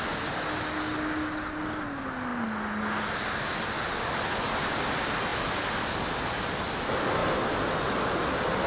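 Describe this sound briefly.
Heavy wind rushing over an action camera's microphone on a Me 163 Komet radio-controlled model in flight.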